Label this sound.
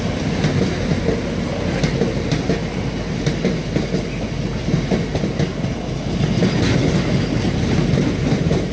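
freight train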